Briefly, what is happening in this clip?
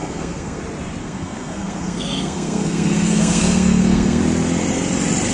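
Road traffic in a slow-moving jam: motor scooters, motorcycles, e-rickshaws and cars running past at close range.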